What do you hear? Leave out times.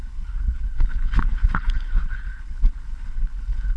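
Snowblades (short skis) sliding down a snowy trail, heard as a steady low rumble of wind on the camera's microphone with scattered clicks and knocks.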